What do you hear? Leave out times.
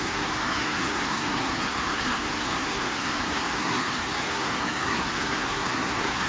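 Steady rush of a rocky stream below a waterfall, water pouring and splashing over boulders.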